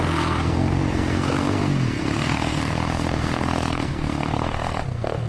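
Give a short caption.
Off-road vehicle engine revving hard.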